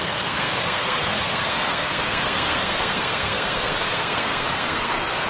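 Waterfall pouring into a pool: a steady, even rushing of falling water.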